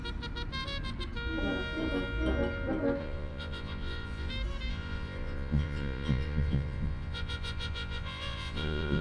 Chiang Kai-shek Memorial Hall, Taipei - High School Band
High school marching band is practicing, Sony PCM D50 + Soundman OKM II
台北市 (Taipei City), 中華民國, 25 May 2013